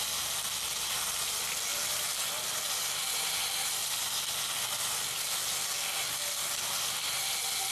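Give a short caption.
Steady hiss and splash of water jets spraying onto a 120 mm computer fan during an IP55 water-jet test.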